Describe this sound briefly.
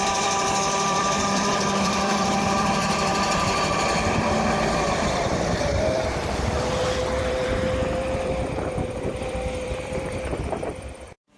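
John Deere 9900 self-propelled forage harvester chopping haylage, its engine and cutterhead making a steady loud drone with a high whine, together with the tractor hauling the wagon alongside.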